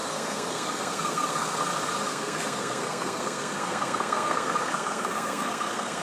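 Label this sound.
truck engine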